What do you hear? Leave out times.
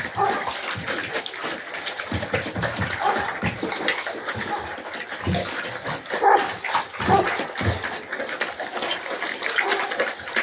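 Alabai (Central Asian Shepherd) puppies eating from bowls: irregular wet chewing and smacking sounds.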